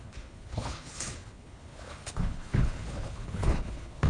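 Wooden-framed canvases on stretchers being shifted in a stack, with a light scrape about a second in and then several dull wooden knocks in the second half as the frames bump together.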